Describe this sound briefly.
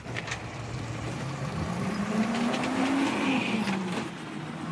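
Automated side-loader garbage truck working its hydraulic arm: the engine revs up and falls back several times as the arm grabs, lifts and empties curbside carts, with a few sharp knocks and clanks.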